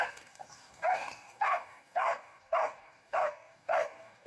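Doberman barking over and over, about two barks a second, at a cat up a tree that will not come down.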